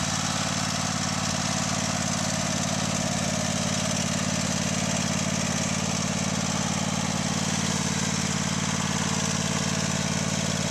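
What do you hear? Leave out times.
Craftsman riding lawn tractor's engine running at a steady speed as the tractor drives along, with no change in pitch or level.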